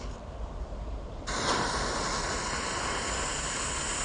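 A lit firecracker fuse catches about one and a half seconds in and hisses and sprays sparks steadily.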